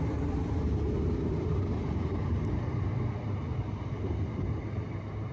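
A train passing through the station, its low rumble and rail noise fading steadily as it moves away.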